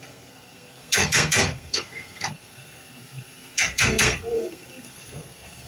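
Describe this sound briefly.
Kitchen clatter.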